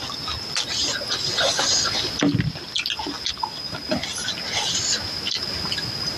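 Close-miked eating sounds: wet lip smacks and chewing as rice and chicken curry are eaten by hand, with one louder smack about two seconds in. A steady high-pitched tone runs underneath.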